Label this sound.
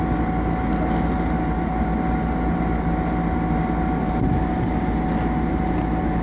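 machine hum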